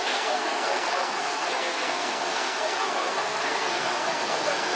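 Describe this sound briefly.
Steady whooshing hum of a street food stall at work, with a faint steady tone in it and a few light clinks of bowls and utensils.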